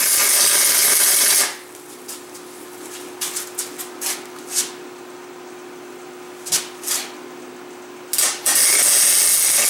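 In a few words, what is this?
welder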